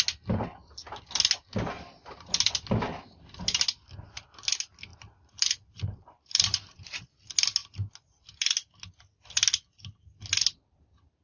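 Ratchet wrench clicking in quick back-and-forth strokes, about two a second, as it backs bolts out of a rusty truck air compressor housing. The strokes stop about ten seconds in, with a few faint clicks near the end.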